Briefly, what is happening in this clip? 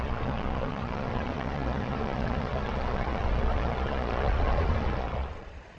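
Fast-flowing, shallow stony river rushing steadily over rocks and shingle.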